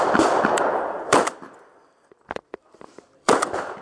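Remington 1100 semi-automatic shotgun fired three times: at the start, about one and a half seconds in, and about three and a half seconds in, the first shot trailing off in a long echo. A few faint clicks fall between the second and third shots.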